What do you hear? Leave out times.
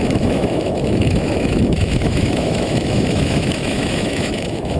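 Loud wind buffeting the microphone of a body-mounted action camera during a fast downhill ski run, over the hiss of skis running on groomed snow.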